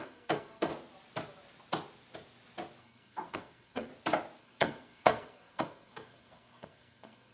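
A toddler slapping her open hands on the plastic tray of a booster seat: quick, irregular smacks, two or three a second, thinning out near the end.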